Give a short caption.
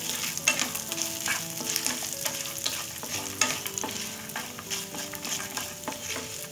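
Peanuts, cumin, tempering seeds and chopped ginger sizzling in hot ghee in a nonstick pan while a spatula stirs them, with frequent sharp scrapes and clicks of the spatula against the pan.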